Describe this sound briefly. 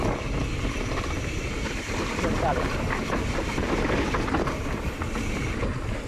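Wind buffeting an action camera's microphone during a fast mountain-bike descent on a dirt trail, mixed with the steady rumble and rapid clattering of the bike and tyres over rough ground.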